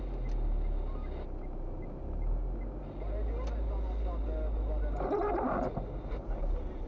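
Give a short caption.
Inside a slowly moving car on a wet road: steady low engine and tyre rumble.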